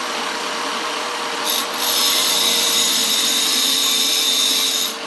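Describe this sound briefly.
A small tile cutter's motor runs with a steady whine while the carbide teeth of a table saw blade are ground against its diamond wheel.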